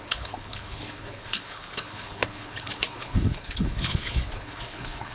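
Eating and table sounds: scattered light clicks and clinks of spoons against bowls, then a short cluster of low thumps with a crisp crunch from a little under three and a half seconds in, as a fresh cucumber is broken apart by hand.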